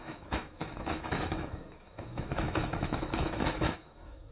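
Slowed-down, irregular taps and clicks of birds fluttering and scrabbling against the bars of a hanging wooden bird-trap cage.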